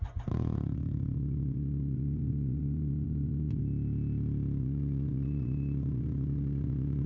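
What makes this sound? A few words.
motorcycle engine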